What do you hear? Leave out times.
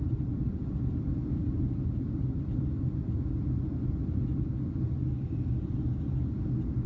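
Steady low rumble of engine and airflow noise inside the cabin of a Boeing 767-300 climbing out after takeoff.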